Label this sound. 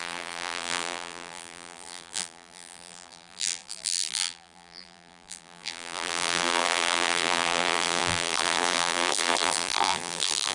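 water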